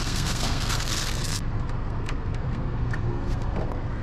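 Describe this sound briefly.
Handling noise inside a car.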